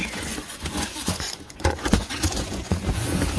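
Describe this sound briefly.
Cardboard boxes being shifted and handled: rustling, scraping and irregular knocks.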